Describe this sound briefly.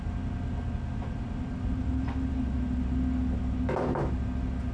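Steady low room hum.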